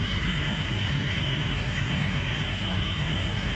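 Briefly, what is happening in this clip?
Steady mechanical hum of a running motor or engine.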